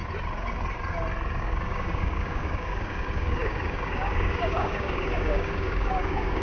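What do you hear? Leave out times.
Class 158 diesel multiple unit approaching at low speed, its diesel engine running steadily, with wind rumbling on the microphone.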